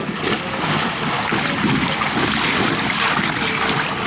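The plastic shell of an inflatable water-walking ball scuffing, rustling and flexing as someone crawls and slips about inside it, with water sloshing against the outside. The sound is heard from inside the sealed ball, so it is close and rough.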